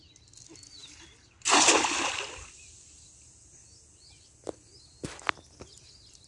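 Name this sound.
cast net splash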